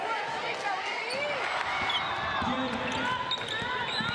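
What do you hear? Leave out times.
A basketball being dribbled on a hardwood gym floor, with many short sneaker squeaks and the chatter of a crowd in a large gym.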